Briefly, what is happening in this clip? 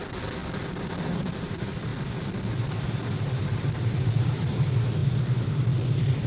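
Falcon 9 first stage's nine Merlin 1D engines roaring steadily during ascent.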